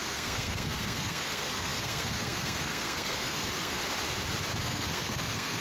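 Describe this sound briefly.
Heavy rain falling steadily on roofs and a flooded street, a dense even hiss.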